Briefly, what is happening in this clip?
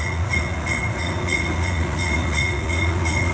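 GE U20C diesel-electric locomotives at the head of a loaded grain train approaching and drawing alongside: a steady engine rumble with a held whine, growing steadily louder.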